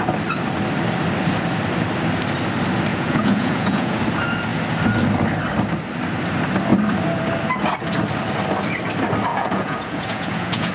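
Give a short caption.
Kiesel KTC 390 excavator at work in demolition: its diesel engine runs steadily under load while its sorting grab crunches and clatters through rubble, with many short knocks and a few brief high squeaks.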